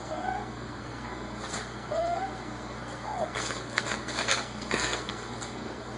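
Basenji puppies playing, giving three short squeaky yips, followed by a few scratchy rustles and scuffles from about halfway through.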